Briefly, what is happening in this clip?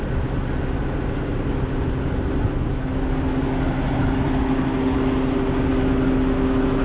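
Vehicle engine running steadily at idle with a low hum.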